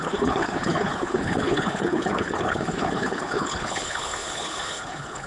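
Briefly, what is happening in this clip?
Scuba diver breathing through a regulator, heard underwater.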